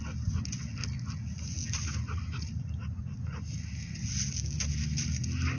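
Two dogs play-fighting, growling low, with rustling scuffles as they wrestle and roll on the ground.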